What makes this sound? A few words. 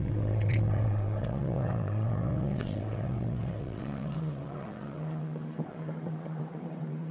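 engine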